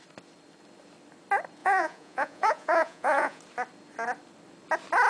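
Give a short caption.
Blue-nose pit bull puppy whimpering.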